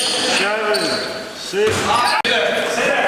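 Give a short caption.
A basketball being dribbled on a gym floor, bouncing again and again, with sneakers squeaking as players cut on the court.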